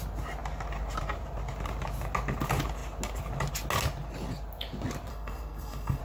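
Scattered plastic clicks and taps from fingers working the hinged front door of a CompactLogix 1769-IQ32 DC input module as it is opened. The sharpest click comes about three and a half seconds in.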